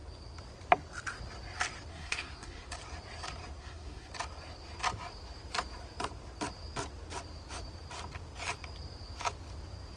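Chef's knife chopping an onion on a plastic cutting board: a run of sharp knocks, about two a second, starting about half a second in. Under it, a steady high-pitched insect drone.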